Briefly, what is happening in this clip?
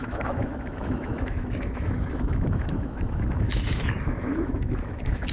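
Wind buffeting an action camera's microphone and a mountain bike's tyres and frame rattling over a wet, rough trail during a downhill ride.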